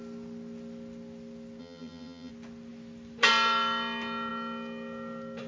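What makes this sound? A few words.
bell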